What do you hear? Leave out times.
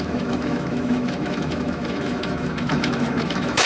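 Motorised target carrier running along its overhead track with a steady hum as it brings a paper target up the lane.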